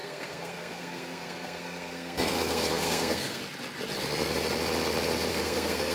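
Small electric food chopper running, its blades chopping raw potato chunks. The motor starts at once, gets louder about two seconds in, dips briefly near the middle, then runs on steadily.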